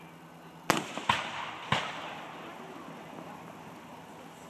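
Aerial fireworks shells bursting: three sharp bangs in quick succession about a second in, each trailing off in an echo.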